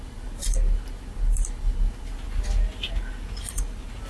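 Three computer mouse clicks, the first two about a second apart and the third about two seconds later, over a faint low hum.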